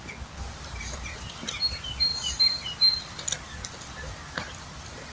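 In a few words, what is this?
bird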